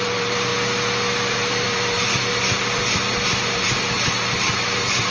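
Vacuum cleaner running steadily. In the second half a rhythmic rasp comes through, about two or three strokes a second, as the nozzle is worked back and forth over the fabric couch cushions.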